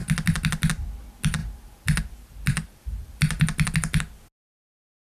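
Typing on a mechanical keyboard with lubed (205g0) Gateron Yellow linear switches without switch films: quick runs of keystrokes with a few single presses between them. The typing stops about four and a half seconds in.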